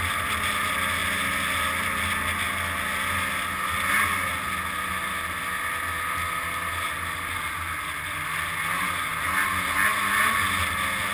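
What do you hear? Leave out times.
Snowmobile engine running under way along the trail, its pitch rising and falling with the throttle.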